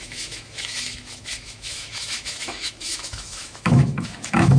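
Plastic-gloved hands rubbing and folding a piece of pastry dough. About three and a half seconds in, two dull thumps come as the palm presses the dough flat on the pastry mat.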